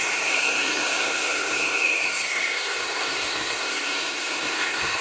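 Hitachi C12FDH 12-inch compound miter saw with a fine-tooth finishing blade, cutting through a wooden board. Its loud whine sags in pitch about two seconds in as the blade works through the wood, then climbs again near the end as it cuts free.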